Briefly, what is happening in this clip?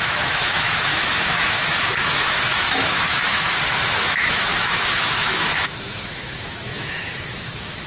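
Gram-flour sev deep-frying in hot oil, a steady sizzle with a few sharp pops.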